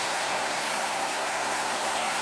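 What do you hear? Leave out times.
Jet engines of an Airbus A320 airliner on final approach to landing: a steady, loud rushing jet noise with a faint steady whine.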